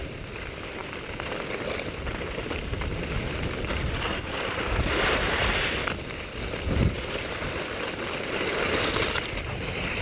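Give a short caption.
Wind rushing and buffeting on the camera's microphone during a downhill ski run, with skis scraping and hissing over packed snow.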